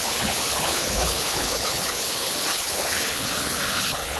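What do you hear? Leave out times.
Pressure-washer jet spraying water onto a car's bodywork.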